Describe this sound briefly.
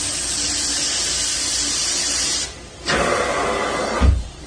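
Carpet-cleaning extraction wand working an area rug, with a steady hiss of spray and suction.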